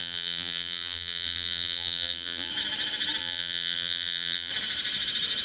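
Insects chirping in a steady, high-pitched, rapidly pulsing trill, which swells a little from about half a second in.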